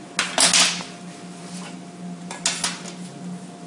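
Drawing tools clattering on a desk as they are handled and set down: a loud rattle of clicks about half a second in, and a lighter clatter near three seconds as a plastic ruler is brought onto the paper.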